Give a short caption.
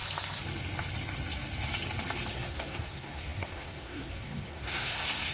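Pieces of hilsa fish, coated in salt, turmeric and chilli, sizzling as they fry in hot oil in a karahi. The sizzle is loudest right as the fish goes into the oil.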